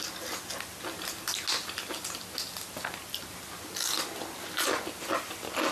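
Close-up chewing and crunching of crisp fresh lettuce leaves with noodles: irregular short crunches, the loudest about four seconds in and near the end.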